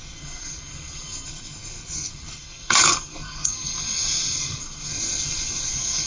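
A pencil set down with a sharp click on the cutting mat about three seconds in, then a white eraser rubbing over charcoal-covered paper with a soft, high, scratchy rasp that runs on to the end.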